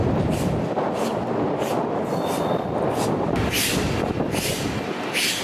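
Steam locomotive 25-026 running slowly, its exhaust beats coming as even hissing chuffs about three every two seconds over a steady low rumble of the running gear.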